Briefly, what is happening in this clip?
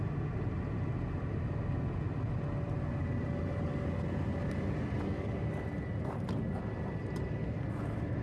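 The 6.7L Cummins diesel of a Freightliner M2 truck idling steadily.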